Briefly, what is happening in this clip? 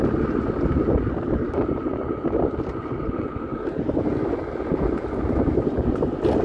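Wind rushing over the microphone and tyre rumble on rough asphalt while riding an electric scooter.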